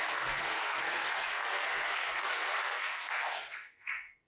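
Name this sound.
applause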